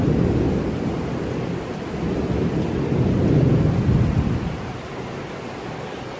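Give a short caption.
Thunder rumbling over steady rain.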